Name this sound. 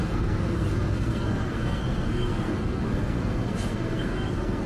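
ambient noise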